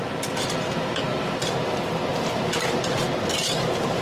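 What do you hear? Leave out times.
Kitchen utensils and bakeware clinking and clattering: scattered sharp knocks over steady background noise.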